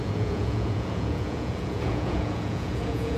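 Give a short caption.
Interior running noise of an MTR Tsuen Wan line M-Train: a steady rumble of wheels on rail with a low hum from the running gear.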